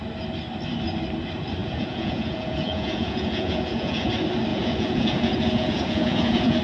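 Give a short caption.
WAG-9HC electric locomotive hauling a freight train, approaching and growing steadily louder: a steady hum over the rumble and clatter of the wheels on the rails.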